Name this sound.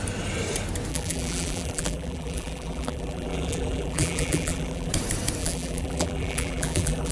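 keyboard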